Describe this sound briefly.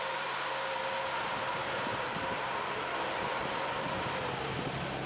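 Armored military truck's diesel engine idling, with a steady whine over a low rumble.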